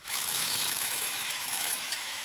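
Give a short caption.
Handheld electric rotary hammer with a chisel bit hammering at ceramic wall tiles, chipping them off the concrete.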